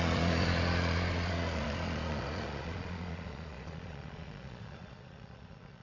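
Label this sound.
scooter engine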